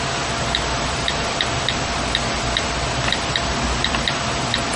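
iPod touch on-screen keyboard click sounds as a password is typed: about a dozen faint, short ticks at an uneven typing pace, a few a second.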